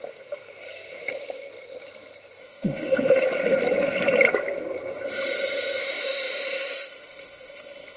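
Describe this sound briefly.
Scuba diver breathing through a regulator, three slow breaths.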